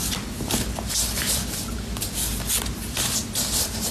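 A deck of metaphorical associative (MAC) cards being shuffled by hand: faint, irregular flicks and slides of cards against each other.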